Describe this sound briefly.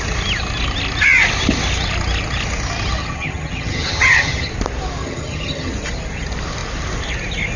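Crows cawing.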